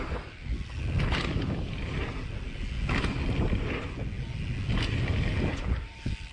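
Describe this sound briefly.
Mountain bike ridden fast down a dirt jump line: wind rushes over the camera microphone while the tyres rumble over packed dirt. Short clatters from the bike come through now and then over bumps and landings.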